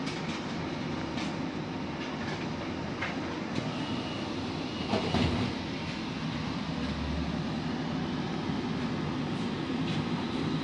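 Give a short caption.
A streetcar heard from inside the car: a steady rumble of the running car on its rails.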